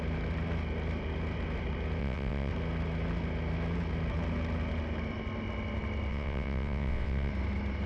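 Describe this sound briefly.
Triumph Tiger 1050's three-cylinder engine running under way, its pitch rising and falling several times, over heavy low wind rumble on the microphone.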